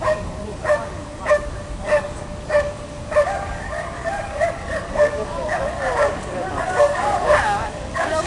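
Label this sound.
dog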